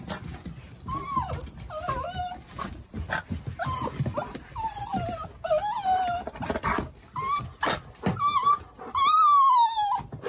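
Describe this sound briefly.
Tricolour Cavalier King Charles Spaniel giving high, cat-like mewing whines of excitement, one short gliding cry after another.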